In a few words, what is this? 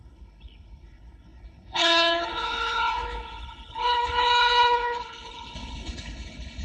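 train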